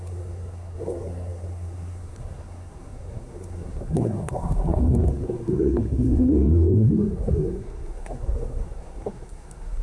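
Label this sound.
air bubbles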